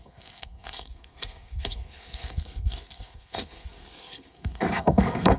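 Wooden spoon mixing grated cheese with mayonnaise in a wooden bowl: a few light clicks and knocks, then a louder run of scraping and squishing near the end.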